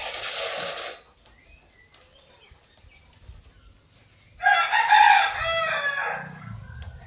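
A rooster crowing once, starting about four and a half seconds in and lasting about two and a half seconds. Near the start there is a short rasping noise of just over a second.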